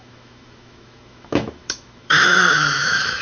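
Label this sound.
exhale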